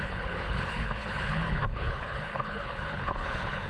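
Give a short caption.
Jet ski engine running steadily at cruising speed, with water rushing and spraying off the hull. Several sharp knocks come as the hull hits the chop.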